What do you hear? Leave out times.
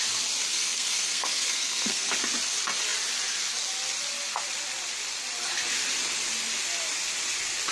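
Kefta (spiced minced-meat patties) sizzling on a hot flat griddle, a steady frying hiss that swells and eases.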